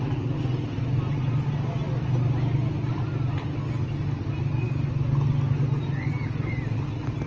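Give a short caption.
Steady low motor hum, like an engine running, with faint voices in the background.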